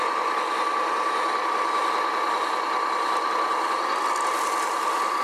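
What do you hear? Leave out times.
Electric motors and gearboxes of radio-controlled tracked dump carriers whining steadily.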